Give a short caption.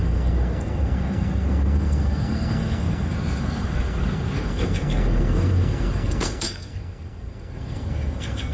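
A slingshot shot.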